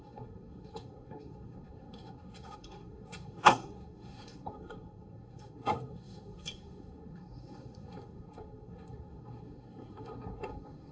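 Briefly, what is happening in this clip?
Scattered metal clicks and knocks of a hand tool and fittings as the gas line is undone from a boiler's gas valve.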